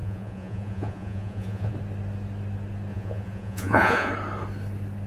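A man drinking beer from a glass, with faint gulps over a steady low hum. About three and a half seconds in comes a sudden loud breathy burst from him that fades within a second.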